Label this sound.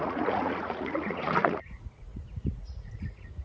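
birds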